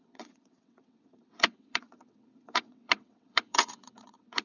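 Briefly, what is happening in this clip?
Hand tools and wooden crib parts being handled on a woodworking bench.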